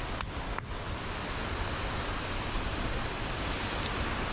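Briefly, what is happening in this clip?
Steady rushing of a waterfall.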